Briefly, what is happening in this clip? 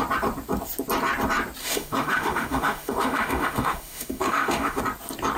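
A coin scratching the coating off a scratchcard in short runs of quick strokes, with brief pauses between runs.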